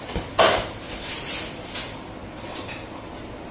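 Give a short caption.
Kitchenware being handled on a counter.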